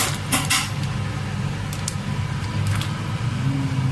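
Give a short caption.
A wooden spatula scraping and knocking against a wok while chicken pieces are stirred in coconut milk.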